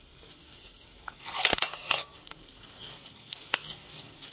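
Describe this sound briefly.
Shredded paper and tissue bedding in a rat cage rustling and crinkling as it is disturbed.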